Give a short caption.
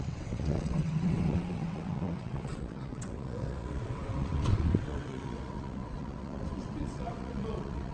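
City street ambience: a steady rumble of traffic with snatches of passers-by talking. The background changes abruptly a few times.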